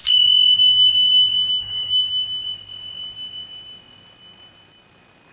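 A single sharp ding about a third of half a second in, ringing on as one high, pure tone that wavers slightly as it fades out over about five seconds.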